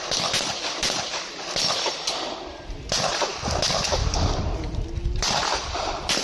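Handgun shots fired in a practical shooting stage: about a dozen sharp reports, singly and in quick pairs, with a couple of short pauses between strings.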